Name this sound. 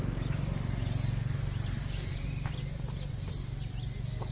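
ambience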